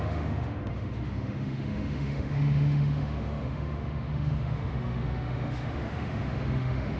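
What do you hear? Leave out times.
City street traffic: car engines running and vehicles driving past, over a steady low engine hum that swells as they pass.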